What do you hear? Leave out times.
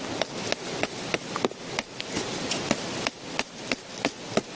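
A wooden mallet knocking on a knife's spine, batoning the blade into a wooden stick.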